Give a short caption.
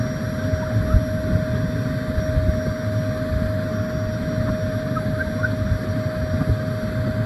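A bee vacuum's motor runs with a steady whine while it draws bees in through a hose at the wall cavity.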